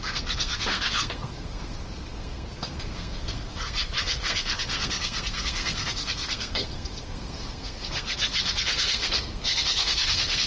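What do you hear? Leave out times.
Something being rubbed or scrubbed by hand.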